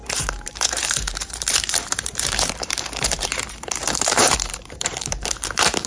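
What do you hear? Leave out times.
Foil wrapper of a baseball card pack being torn open and crinkled by hand.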